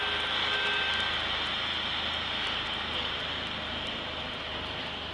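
SEPTA Broad Street Line subway train at an underground station platform: a steady, loud rush of train noise over a low hum, with faint steady tones in the first second or so.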